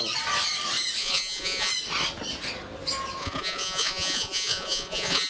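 Many caged small parrots, cockatiels and lovebirds among them, chattering and squawking together: a dense, continuous chorus of high calls.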